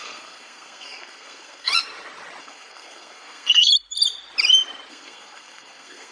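Rainbow lorikeet giving short shrill calls: one about two seconds in, then a quick run of three about three and a half seconds in, the first of these the loudest.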